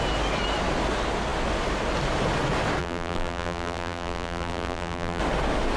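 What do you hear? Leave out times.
Ocean surf lapping on a sandy beach.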